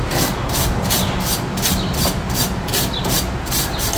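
Stiff brush scrubbing a rear brake caliper bracket in quick back-and-forth strokes, about four to five a second, scraping off rust and debris where the new pad hardware will sit.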